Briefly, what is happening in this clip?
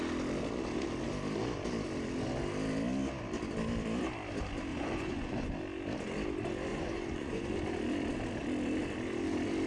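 Dirt bike engine running hard under load, heard close from the rider's own bike, its revs rising and falling as the throttle is worked.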